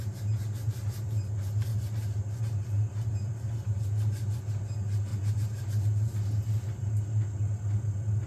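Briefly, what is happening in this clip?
Steady low hum of a powered-on Elegoo Neptune 4 Pro 3D printer sitting idle with its cooling fans running.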